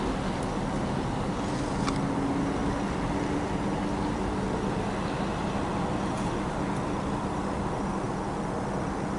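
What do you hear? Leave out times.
Steady low mechanical hum with a few faint clicks.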